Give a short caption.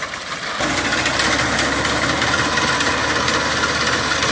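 Diesel tractor engine running steadily under load while driving a front-mounted wheat reaper.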